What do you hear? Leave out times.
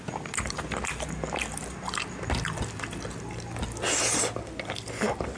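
Close-miked eating: mouth sounds of chewing with repeated crunchy bites of crisp papad.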